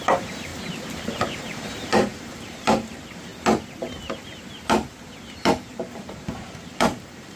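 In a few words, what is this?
chopping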